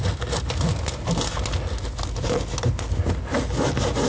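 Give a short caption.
Gloved hands rubbing and pressing flexible self-adhered flashing tape out around a round dryer vent on housewrap. The sound is a run of short, irregular rubbing strokes.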